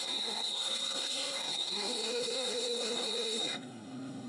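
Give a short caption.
Electric 4WD winch whining as it hauls a bogged Toyota Hilux through deep mud, stopping and starting several times, with the Hilux's engine revving in short rises and falls as it drives up on the cable.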